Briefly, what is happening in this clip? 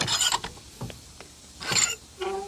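Steel adjustment pin being worked out of a pivoting adjustable trailer hitch: scattered metal-on-metal scrapes and rattles.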